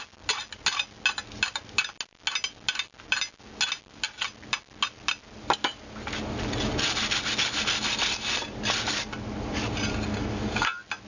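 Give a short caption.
Fresh flux-core welds on a steel plate being cleaned of slag by hand.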